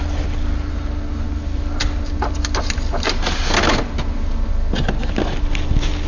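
A few scattered light clicks and a short rustle, mostly in the middle seconds, over a steady low electrical hum.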